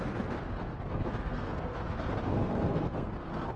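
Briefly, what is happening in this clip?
Loud wind noise buffeting a helmet camera's microphone as a bicycle rides fast over rough grass, with constant small knocks and rattles from the ride.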